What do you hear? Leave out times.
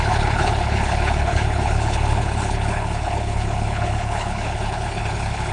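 Eicher 548 tractor's three-cylinder diesel engine running steadily under load as it drives a rotavator through the soil, fading gradually as the tractor moves away.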